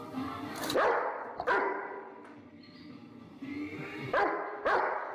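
A dog barking in two pairs of loud, sharp barks: two about half a second in and two more about four seconds in.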